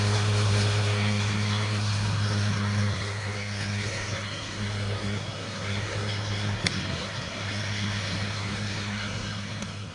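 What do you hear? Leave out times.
New Holland T8020 tractor running steadily under load while pulling a Schuitemaker Rapide 145 loader wagon that picks up grass windrows, the engine hum mixed with the clatter of the wagon's pickup.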